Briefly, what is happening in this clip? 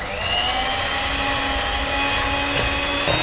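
Electric hand mixer beating butter in a glass bowl.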